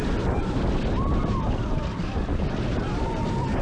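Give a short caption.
A Mack Rides multi-launch roller coaster train running at speed through its elements, with a loud, steady rush of wind over the microphone and a low rumble from the train. Riders scream several times over it.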